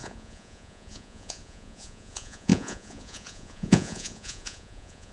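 Playing cards being picked up and handled on a plastic tray: soft scattered clicks and taps, with two louder knocks past the middle.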